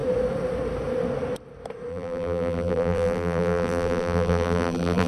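Wind and road rumble on a bicycle-mounted action camera while riding, over a steady hum, with a brief dip about one and a half seconds in. Near the end a bus pulls alongside, and its engine rumble builds.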